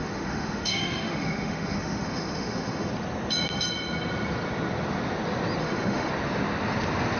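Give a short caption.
Steady street and rail traffic rumble beside a Hong Kong Light Rail line.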